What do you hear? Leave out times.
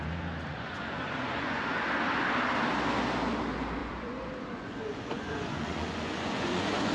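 Road traffic: two cars pass one after the other.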